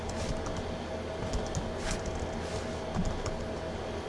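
Typing on a computer keyboard: irregular, quick key clicks as a name is entered, over a faint steady hum.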